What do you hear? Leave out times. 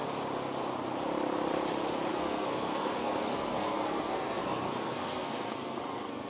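1985 Honda XR350R's single-cylinder four-stroke engine through a loud exhaust, ridden along at a steady pace.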